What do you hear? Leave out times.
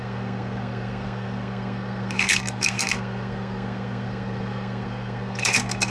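Slide projector running with a steady low hum.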